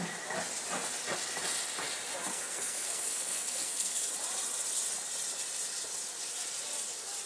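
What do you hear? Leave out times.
BR Standard Class 7 'Britannia' 4-6-2 steam locomotive No. 70000 working under steam as it pulls away.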